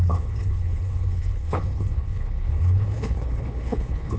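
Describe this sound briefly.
Serrated kitchen knife cutting raw chicken breast on a wooden cutting board.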